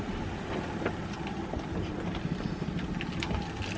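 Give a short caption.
Steady rain on a sailboat's cabin roof, heard from inside the cabin.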